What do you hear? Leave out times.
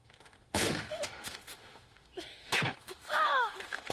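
Toy foam-dart blaster (Nerf) fire outdoors.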